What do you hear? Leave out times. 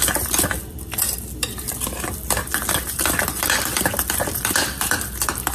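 Metal spoon stirring thick almond-flour dough in a glass bowl, with rapid, irregular clinks of the spoon against the glass and the soft scrape of the dough.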